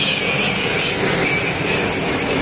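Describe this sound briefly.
Bamboo-splitting machine running steadily, a continuous mechanical din.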